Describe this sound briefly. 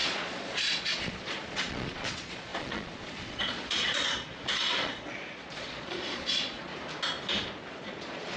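Irregular metallic clinks, knocks and scrapes as a long steel rod is handled and fitted into mounts on a steel frame's top crossbar, with dozens of separate strikes, some ringing briefly.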